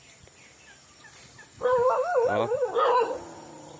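A dog whining in a high, wavering pitch for about a second and a half, starting nearly two seconds in.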